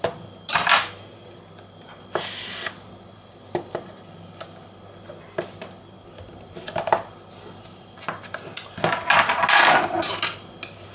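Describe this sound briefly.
A cardboard smartwatch box and its paper sleeve handled and slid open by hand: scattered taps and scrapes.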